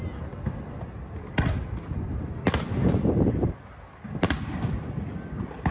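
Fireworks display: four sharp bangs of shells bursting, about one and a half, two and a half, four and a half and five and a half seconds in, over a continuous low rumble.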